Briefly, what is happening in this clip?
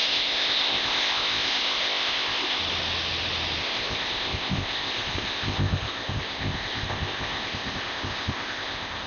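Surf breaking and washing up a sandy beach: a steady hiss of water with a low rumble underneath.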